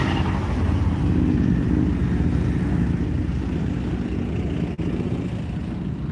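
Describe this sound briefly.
Mercedes-Benz G-Class V8 driving past close by.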